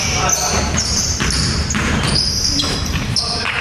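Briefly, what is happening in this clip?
Live basketball play in a gym: a basketball bouncing on the hardwood court with many short knocks, and players' voices calling out now and then.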